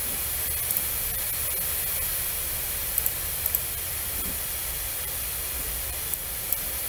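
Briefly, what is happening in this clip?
Steady hiss and low hum of the recording's background noise.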